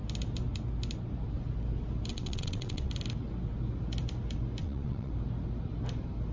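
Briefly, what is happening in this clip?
Elevation turret of a Steiner M7Xi 4-28x56 riflescope turned by hand, giving sharp detent clicks. There are a few single clicks.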